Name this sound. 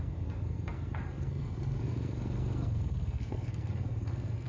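engine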